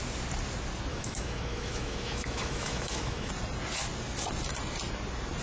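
Phone keypad buttons clicking as a number is dialled: about ten irregular clicks, starting about a second in, the loudest near the end, over a steady low hum.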